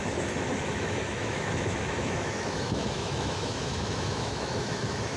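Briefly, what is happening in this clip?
Indian Railways passenger train running at speed, heard through an open coach window: a steady rumble and rattle of the wheels on the rails.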